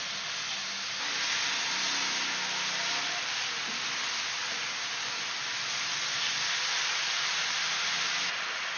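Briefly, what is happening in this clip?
Marinated chicken cubes sizzling steadily in hot oil in a nonstick frying pan over a medium-to-low flame.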